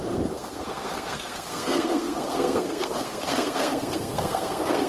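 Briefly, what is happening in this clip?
Snowboard edge scraping and hissing across hard-packed groomed snow during a descent, swelling and easing in surges.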